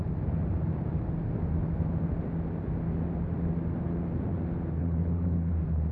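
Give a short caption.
Multirotor drone's electric motors and propellers droning steadily from on board, the pitch wavering slightly as the motors adjust, with strong wind buffeting the microphone.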